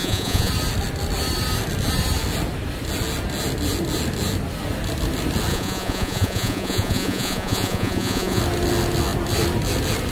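Automated gantry dispenser laying down PUR hot-melt glue dots: a steady mechanical running sound from the moving dispensing head, with many quick ticks.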